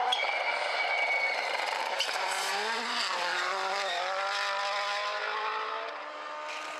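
Toyota Yaris WRC rally car's 1.6-litre turbocharged four-cylinder engine at full throttle as the car passes, its pitch climbing and dropping through quick gear changes. The sound gets quieter about six seconds in.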